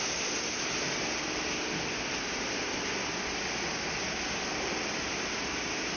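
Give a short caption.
WashTec SoftCare 2 Pro rollover car wash in its brush wash: spinning wash brushes and water spray running steadily over the car, with a low machine hum underneath.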